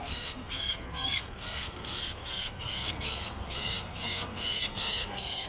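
Harsh distress calls of a small songbird caught in a mist net. The calls are short and arched, come about two or three a second, and grow louder toward the end.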